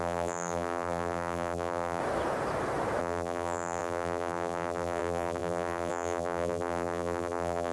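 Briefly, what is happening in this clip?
Steady rush of sea surf breaking along the shore.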